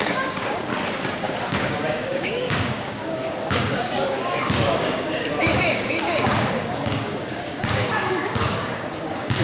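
A basketball dribbled on a hard gym floor, bouncing about once a second at a walking pace, with voices chattering in the echoing gym.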